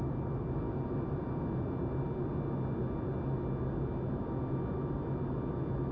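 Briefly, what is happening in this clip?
Steady cabin noise of a Boeing 737 MAX 8 in flight, heard from a window seat near its CFM LEAP-1B engine: an even rush of engine and airflow noise over a steady low hum, with faint thin whining tones above it.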